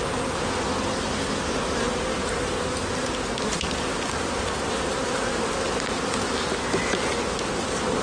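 A honeybee colony buzzing steadily in an open hive. There is a sharp click about three and a half seconds in and a few smaller clicks and cracks later on, as a metal hive tool knocks and pries at wooden frames stuck together with propolis.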